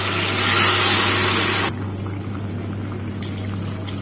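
Water poured into a hot kadai of fried, spiced potatoes, hissing and bubbling as it hits the hot pan. The loud hiss cuts off suddenly about two seconds in, leaving only a faint hiss.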